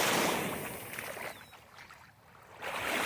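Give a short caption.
Small waves washing up and running back over a sandy shore: two swells of hiss with a short lull between them.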